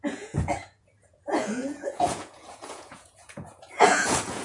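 Saree cloth rustling and swishing as folded sarees are handled, loudest about four seconds in when a fabric is swept up. There are soft breath or voice sounds in between.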